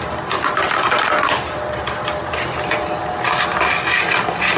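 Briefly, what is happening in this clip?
A bar of charcoal soap being handled and taken out of its cardboard box: scattered rustles, scrapes and light clicks of card and fingers.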